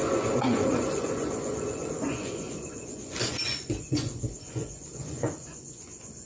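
Metal lathe turning a 4DR5 cylinder head on its faceplate and spinning down, its running noise fading steadily away. A sharp click comes about half a second in, and a few light knocks and clanks follow around the middle.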